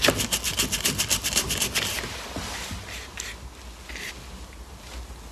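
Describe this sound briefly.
A paintbrush's bristles scrubbing oil paint onto a linen canvas in rapid back-and-forth strokes.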